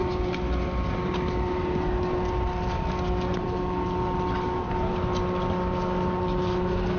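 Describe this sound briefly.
Steady mechanical hum holding several constant tones over a low rumble, with scattered light clicks and ticks.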